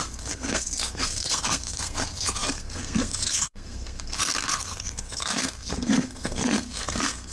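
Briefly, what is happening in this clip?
Close-up, crisp crunching of freezer frost being chewed.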